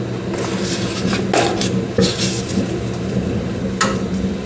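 Kitchenware being handled: three sharp clinks and knocks, the loudest about one and a half seconds in, over a faint low steady hum.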